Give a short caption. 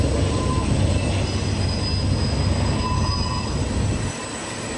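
Long double-stack container freight train rolling through a tight curve.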